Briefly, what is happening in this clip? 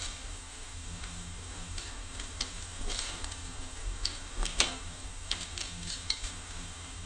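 Computer keyboard keys and mouse buttons clicking now and then, single scattered clicks, over a steady low electrical hum.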